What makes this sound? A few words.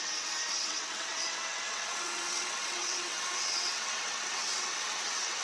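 rotary tool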